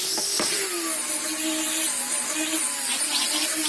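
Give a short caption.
Electric angle grinder with a sanding disc running against reclaimed railway-sleeper wood, its motor pitch wavering as it is pressed and pushed along the board, with a hiss of sanding and a few sharp knocks.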